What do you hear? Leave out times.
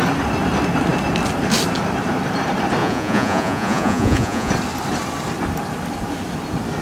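Open-top double-deck narrow-gauge electric tram running away along the track, its rumble slowly fading, with a few clicks and knocks from the wheels on the rails.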